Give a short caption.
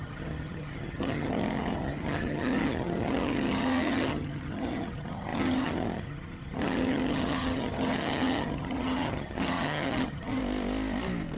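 Honda CRF250R's single-cylinder four-stroke engine running under way on a dirt trail.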